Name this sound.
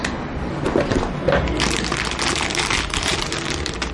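plastic bag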